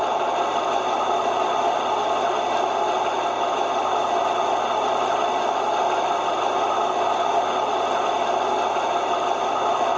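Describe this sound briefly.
Sound-fitted 00 gauge Class 52 'Western' diesel locomotive model's DCC sound decoder playing engine sound from a small loudspeaker: a low steady hum.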